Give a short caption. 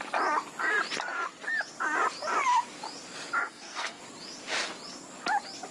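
Young puppies whining and whimpering.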